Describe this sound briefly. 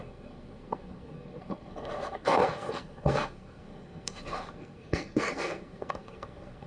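Hands handling a folding knife and its cardboard presentation box: scattered sharp clicks and taps.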